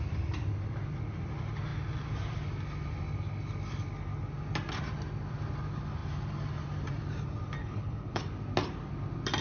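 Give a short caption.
Metal spatulas scraping and clinking on a steel ice-cream cold plate as rolled ice cream is scraped up, with scattered sharp clicks over a steady low hum.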